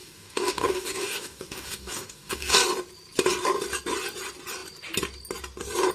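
Steel ladle stirring and scraping a thick masala paste across the bottom of an aluminium pressure cooker, with metal clinks, in irregular strokes. The paste sizzles faintly as it fries in oil.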